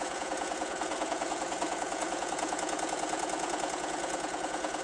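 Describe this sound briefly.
Domestic sewing machine free-motion stitching at speed, running in three spells.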